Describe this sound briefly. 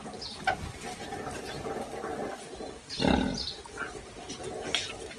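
Low grunting from a sow nursing a litter of suckling piglets.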